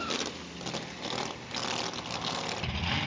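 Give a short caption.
Drag-racing pickup truck engines revving hard at the starting line and launching, their pitch rising and falling over and over, in several short clips that switch abruptly.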